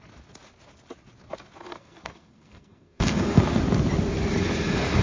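Spruce boughs being handled and pushed into the front of a wooden marten box. There are faint scattered clicks and snaps at first, then from about three seconds in louder rustling with a few sharp knocks.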